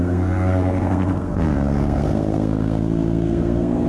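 Motorcycle engine running under way, a steady drone; about a second and a half in the note dips briefly, then climbs slowly in pitch as it pulls again.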